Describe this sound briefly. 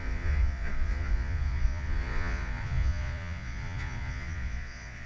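Motorcycle engine running at low speed.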